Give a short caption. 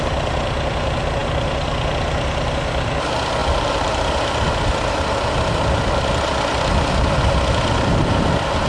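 Fire engine's diesel engine idling steadily.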